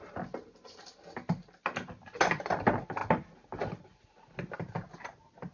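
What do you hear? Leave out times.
Wooden fretsaw board being handled and clamped to a workbench: irregular knocks of wood on the bench and clicks and rattles of the clamp, in three bursts with short pauses.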